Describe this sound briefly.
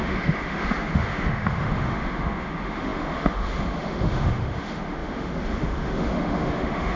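Rushing whitewater of a fast rapid churning around a whitewater kayak's bow, with scattered short splashes and wind noise on the microphone.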